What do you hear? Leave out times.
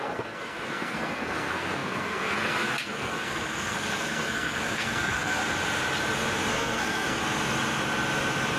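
Diesel engine of a farm tractor working hard under steady load as it hauls a pulling sled down the track.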